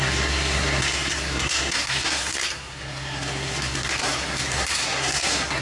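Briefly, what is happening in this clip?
KATO hydraulic excavator's diesel engine running steadily as its demolition grapple tears into a timber-framed building, with repeated bursts of wood cracking, splintering and debris clattering down.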